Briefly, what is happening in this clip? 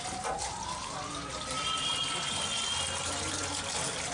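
Used engine oil draining from a car's oil pan in a thin steady stream, pouring into a drain tray below.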